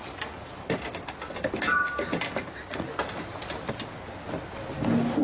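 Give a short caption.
Footsteps on the rungs of a ladder as someone climbs it: a run of light, irregular knocks and clicks.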